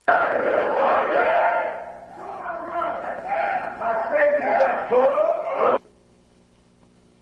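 A group of men shouting and yelling together, loud and overlapping, starting abruptly just after the start and cutting off suddenly about five and a half seconds in. A faint steady hum follows.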